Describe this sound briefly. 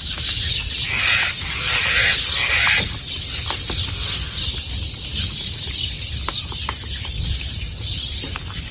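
Baby rabbits nibbling apricot leaves and twigs held out to them, with small chewing clicks, over a low steady rumble and high chirping in the background.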